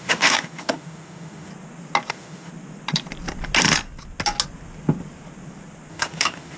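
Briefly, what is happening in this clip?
Hand ratchet on a long extension and socket, clicking in short bursts as bolts and nuts on the engine's intake are run down snug.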